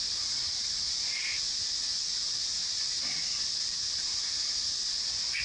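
Steady high-pitched drone of an insect chorus, unbroken and even throughout, with a brief faint sound about a second in.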